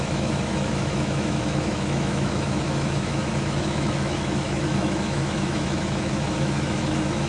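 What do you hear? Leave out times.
Steady low machine hum with a constant hiss over it, holding unchanged throughout.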